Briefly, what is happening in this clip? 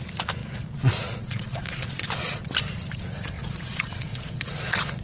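Wet mud squelching and sucking as a bare arm probes a water-filled hole in mud under a mat of roots.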